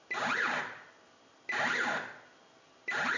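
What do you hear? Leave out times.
Stepper motor turning a Sherline rotary table one division at a time, indexing through 127 equal divisions of about 2.8° each.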